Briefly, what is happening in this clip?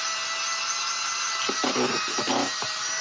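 Electric hand mixer running with a steady motor whine as its beaters work through thick cream in a plastic basin.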